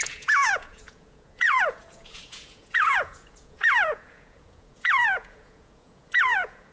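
An animal calling: a series of about seven short calls, each sliding quickly down in pitch from high to low, roughly one a second.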